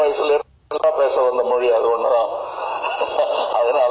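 Only speech: a man talking into a handheld microphone, with a short break just under a second in.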